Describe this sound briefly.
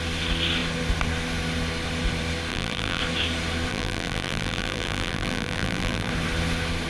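Jet ski engine running at a steady cruise, a constant drone over the rush of water and wind.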